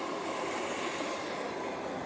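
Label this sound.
train horn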